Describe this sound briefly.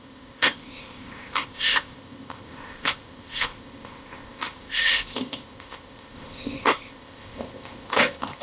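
Nail-stamping tools working on a metal stamping plate: gel polish being scraped across the engraved design, with scattered faint scrapes and taps.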